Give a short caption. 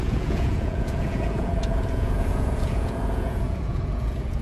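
Jeep Renegade's turbodiesel engine running with a steady low rumble as the 4x4 drives along a sand dune trail, heard from inside the cabin.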